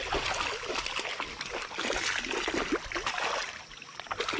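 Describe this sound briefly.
Irregular splashing and trickling of creek water as a hooked smallmouth bass is played in.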